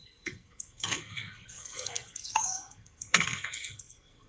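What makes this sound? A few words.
fish net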